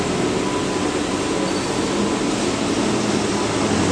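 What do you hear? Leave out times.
Forklift and flatbed-truck engines running, a steady low mechanical hum with small shifts in pitch.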